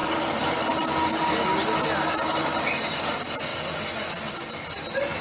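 Lathe cutting tool turning a spinning forged steel flange, giving a steady high-pitched metal squeal over the running machine.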